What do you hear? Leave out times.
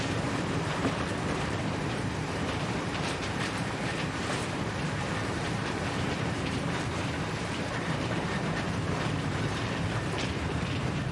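Tram running along street track, heard from inside the driver's cab: a steady rumble of wheels and running gear, with scattered clicks of the wheels over the track.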